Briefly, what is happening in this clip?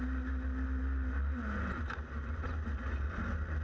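Polaris RZR XP 1000 side-by-side's twin-cylinder engine being driven hard.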